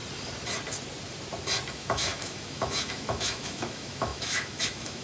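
Pencil scratching on paper in short, quick strokes, two or three a second, drawing spiky lines. The scratching is faint.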